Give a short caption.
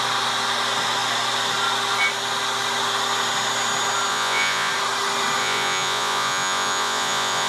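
CNC Shark HD 2.0's router spindle running at a steady high speed while a small bit carves letters into a fibreboard blank.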